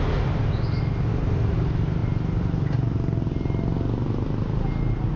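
Steady street traffic noise: a continuous low rumble of passing vehicle engines.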